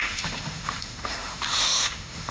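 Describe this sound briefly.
Maltese dog eating from a bowl: irregular crunching and chewing clicks.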